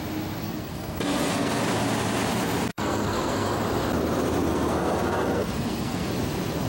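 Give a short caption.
Outdoor city ambience: a steady rumble of distant traffic with wind on the microphone.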